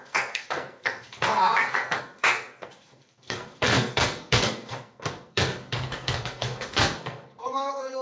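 Flamenco footwork on a hard floor: quick heel taps and full-foot stamps (media tacón and golpe) in a bulerías step. There is a brief pause about two and a half seconds in, then a run of heavier stamps.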